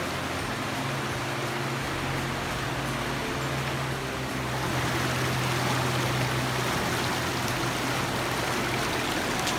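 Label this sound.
river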